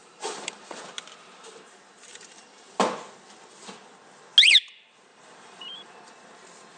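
Handling rustle and a knock as the alarm siren is set down, then one loud short chirp from the motorcycle alarm siren about four seconds in, signalling the system arming. Two short, quieter rising beeps follow from the two-way LCD remote pagers, confirming the lock.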